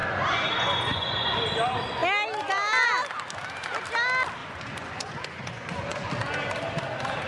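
Basketball being dribbled on a hardwood gym floor, with sneakers squeaking sharply about two and a half and four seconds in. Voices echo around the hall throughout.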